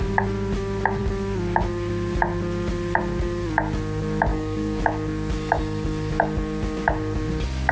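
Kitchen knife cutting down through a halved red onion onto a wooden cutting board: even, sharp taps about every two-thirds of a second, about twelve in all, over steady sustained tones that shift pitch a few times.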